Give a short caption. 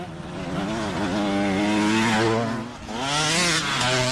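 Youth dirt bike engines revving up and down as riders come along a dirt trail one after another, pitch rising and falling with each throttle and gear change.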